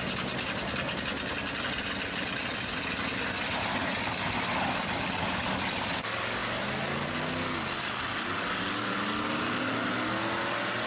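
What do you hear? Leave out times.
Lifted 4x4 mud trucks' engines running loud and revving as they race through deep mud.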